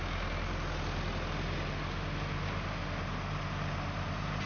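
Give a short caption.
John Deere 4055 tractor's diesel engine running steadily under load, driving a New Holland FP230 forage harvester as it chops hay and blows it into a wagon.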